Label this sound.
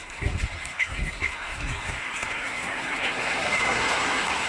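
footsteps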